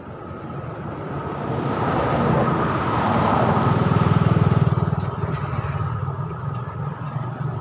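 A motor vehicle passing close by on the road: its engine and tyre noise build up, peak about four to five seconds in, then fade away. A few faint short ticks near the end.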